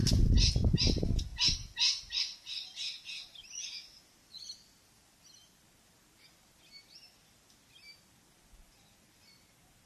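A sulphur-crested cockatoo's wingbeats as it flies off. They are loud at first over a low buffeting, then become a run of beats about four a second that fades away within the first four seconds. A few faint bird chirps follow.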